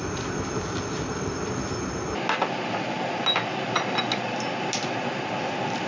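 Several light clinks and taps as a pour-over coffee dripper is set down and settled onto a drinking glass, the sharpest about two and a half seconds in.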